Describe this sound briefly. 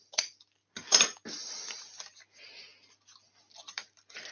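Handling noises at a wooden workbench: about five sharp clicks and light knocks with faint rustling between, as hands work with curled wood shavings.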